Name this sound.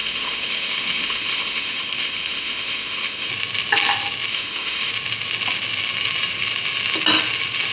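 frying pan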